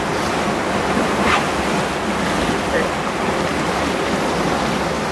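Steady rushing of river-rapids water around a round raft-ride boat, with wind buffeting the microphone.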